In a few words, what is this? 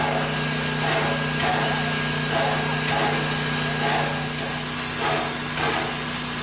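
steam locomotive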